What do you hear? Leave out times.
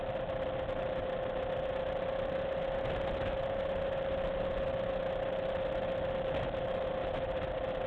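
Motorcycle engine running at a steady cruising speed on the road, its note holding one pitch over a constant rushing noise.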